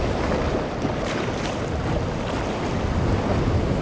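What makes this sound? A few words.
wind and waves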